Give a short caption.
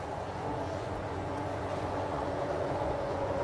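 Electric bike's motor whining steadily at cruising speed, over the rumble of wind on the microphone and tyres on pavement.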